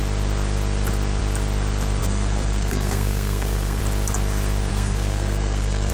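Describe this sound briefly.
A few faint, sparse computer keyboard keystrokes and mouse clicks as a word is typed slowly, over a steady low electrical hum.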